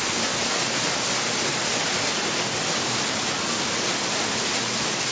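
Stern paddlewheel of a steamboat churning the river, a steady rush of splashing water.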